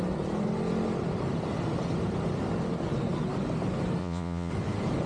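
Motorcycle engine running steadily while riding slowly in traffic, with road and wind noise.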